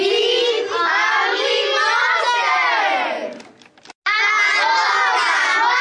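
A group of children shouting loudly in chorus, broken by a brief silent gap about three and a half seconds in before the shouting starts again.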